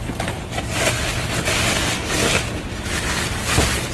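Cloth wrapping rustling as a small object is unwrapped by hand, with a light knock near the end.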